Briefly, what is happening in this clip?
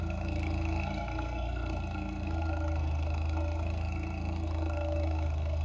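Toyota GR Yaris's 1.6-litre turbocharged three-cylinder started through a Ragazzon sport exhaust with the particulate filter (OPF/GPF) removed: a brief crank.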